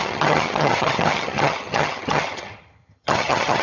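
Several shooters firing handguns together in quick, overlapping shots, each crack with a short echo after it. There is a long string, a brief pause about three seconds in, then another fast string.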